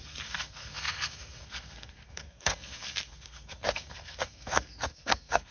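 Small knife scraping soil and debris off the base of a freshly picked bolete's stem, with gloved hands handling the mushroom: a run of short scratchy scrapes and clicks, coming thicker in the second half.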